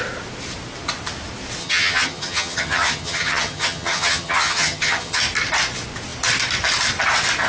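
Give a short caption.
A dog dreaming on its back, its legs paddling against a wall.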